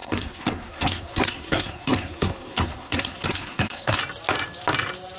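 Wooden pestle pounding in a mortar, steady thuds at about three a second, stopping about four and a half seconds in.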